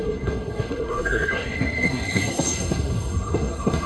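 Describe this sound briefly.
JR West 207 series seven-car electric train rolling slowly past on the yard tracks: steady wheel and running rumble under a steady hum, with short high-pitched wheel squeals coming and going.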